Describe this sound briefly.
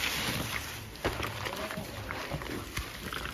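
Rubber-gloved hands squishing and sloshing thick Ajax cleaning-paste foam in a bowl of water: irregular wet squelches and swishes.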